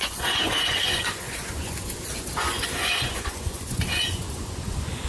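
Short bouts of metal clanking and scraping, three in all: a chain-link kennel gate being opened, then a long-handled pooper-scooper's rake and pan scraping and knocking on a concrete floor as dog waste is scooped up.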